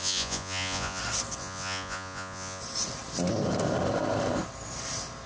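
A pug snoring in deep sleep: one loud snore lasting about a second, a little past halfway through, with a few faint clicks before it.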